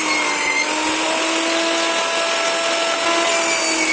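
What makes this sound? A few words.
table saw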